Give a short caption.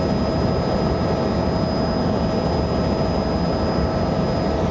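Helicopter cabin noise in level flight.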